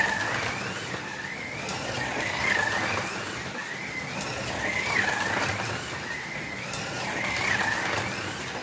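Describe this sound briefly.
Two electric slot cars, a Fly Martini Porsche 911 and a Scalextric Jägermeister Porsche 911, lapping the track. Their small motors and gears make a high whine that rises and falls in pitch as they speed up and slow down through the bends.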